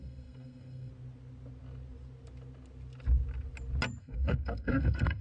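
A steady low hum, then from about three seconds in a quick run of loud knocks and thumps on the deck of a fishing boat.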